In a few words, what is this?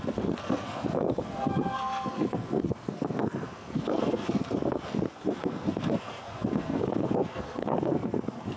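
boat engine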